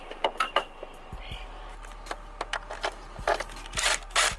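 A few sharp clicks about half a second in, then a cordless impact driver with a universal-joint socket runs in several short bursts as it works a bolt on the engine.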